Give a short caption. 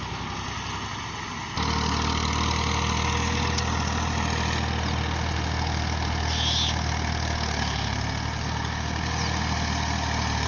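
Massey Ferguson 240 tractor's diesel engine running steadily while it drags a rear leveling blade through loose soil.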